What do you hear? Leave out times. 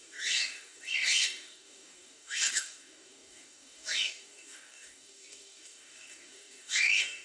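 Cockatiels calling during mating, a male mounted on a hen.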